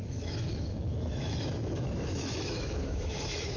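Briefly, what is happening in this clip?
Double-stack container freight train passing close by: a loud, steady rumble of steel wheels on the rail.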